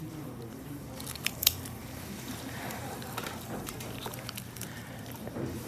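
Dissecting scissors snipping through a fish's flesh, with a few sharp clicks of the blades, the sharpest about a second in. Wet, soft handling of the fish carcass runs underneath, with a louder low thump near the end.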